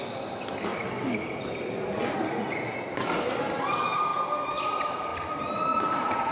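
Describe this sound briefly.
Badminton rally in a large hall.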